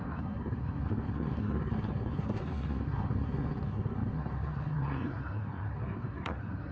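An engine running steadily nearby, a low hum whose pitch shifts slightly partway through, with one sharp click near the end.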